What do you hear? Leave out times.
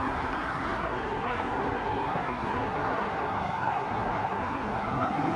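Airbus A320-214's two CFM56-5B turbofan engines spooling up to takeoff thrust.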